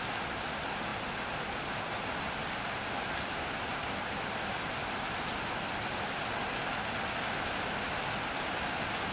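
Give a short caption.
Steady rain drumming on an iron roof and splashing on wet paving: a dense, even patter of countless drops with no breaks.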